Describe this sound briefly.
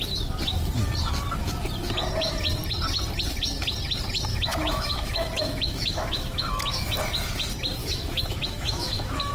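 Birds chirping.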